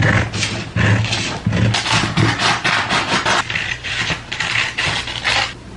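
Brown kraft paper rustling and crinkling as it is handled and spread out on a table, in a quick, irregular run of noisy strokes that stops abruptly near the end.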